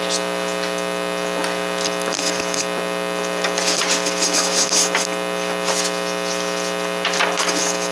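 Steady electrical mains hum, a buzzy drone with many overtones. Light rustles and clicks come and go over it, busiest from about three and a half to five seconds in.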